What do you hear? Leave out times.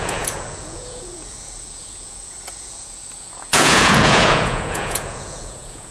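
Three single gunshots.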